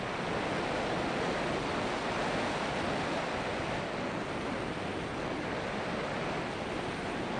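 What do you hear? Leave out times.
Airflow rushing over the microphone of an action camera mounted on a radio-controlled slope-soaring glider in flight. It is a loud, steady rush of wind noise that swells and eases slowly, with no motor sound.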